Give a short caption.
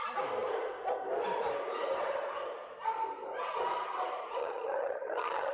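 Many Rottweilers barking, yelping and whining at once in their kennel pens, a continuous overlapping din.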